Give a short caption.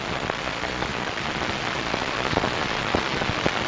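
Steady hiss with many scattered clicks and crackles, the surface noise of an old film soundtrack.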